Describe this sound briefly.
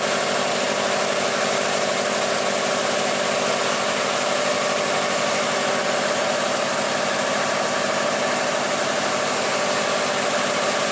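2002 Subaru WRX's turbocharged 2.0-litre flat-four idling steadily, warming up to operating temperature after a cam seal replacement.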